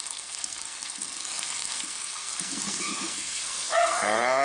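Water running from an Electrolux water dispenser's tap into a plastic cup, a steady hiss of pouring that grows slightly louder. About four seconds in, a loud drawn-out voice cuts in over it.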